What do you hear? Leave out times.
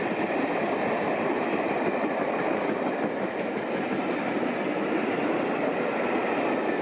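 Steam locomotive LMS Princess Coronation class 4-6-2 No. 46233 Duchess of Sutherland running through at speed with its train.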